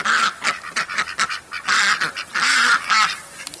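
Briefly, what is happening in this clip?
A flock of domestic ducks quacking in quick runs of short calls, with brief pauses between the runs.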